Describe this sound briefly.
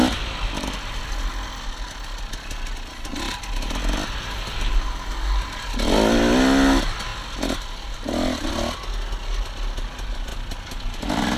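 Single-cylinder enduro dirt bike engine under a rider's throttle, revving up and down in quick rises and falls as the bike is ridden over a rough dirt track.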